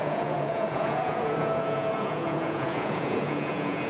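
Skateboard wheels rolling across an indoor bowl, a steady rumble as the skater carves the transition.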